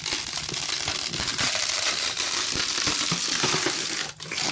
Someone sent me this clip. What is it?
Sound effects > Natural elements and explosions
cracked wood recorded at phone
cracked, phone